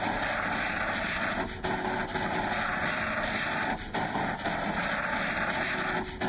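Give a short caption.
Loud, harsh, heavily distorted audio with no clear words or tune.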